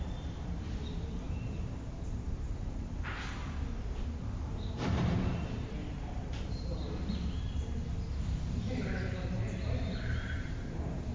Cl., Medellín, Antioquia, Colombia - Ambiente CPTV
Ambiente grabado en el centro de producción de televisión de la Universidad de Medellín, durante el rodaje del cortometraje Aviones de Papel.
Sonido tónico: voces, pájaros cantando.
Señal sonora: objetos moviéndose.
Equipo: Luis Miguel Cartagena Blandón, María Alejandra Flórez Espinosa, Maria Alejandra Giraldo Pareja, Santiago Madera Villegas, Mariantonia Mejía Restrepo.
4 October, 08:21